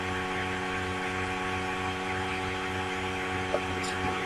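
Steady electrical hum made of several level tones, with a low throb pulsing a few times a second underneath. There is one faint click about three and a half seconds in.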